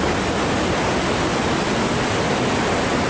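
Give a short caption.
Steady rushing of a fast river in flood.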